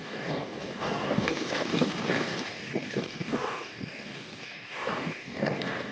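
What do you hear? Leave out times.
Wind buffeting the microphone while a mountain bike descends a dirt and rock trail, its tyres rolling and the bike rattling, with many sharp knocks from rocks and bumps.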